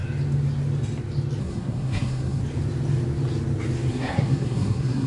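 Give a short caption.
A steady low motor hum, like an engine running.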